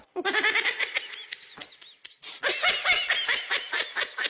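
A person laughing in two bouts, the second a run of quick, rhythmic "ha-ha" pulses.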